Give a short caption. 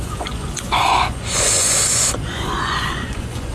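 Small sharp clicks of a metal fork tapping the fruit and the dish.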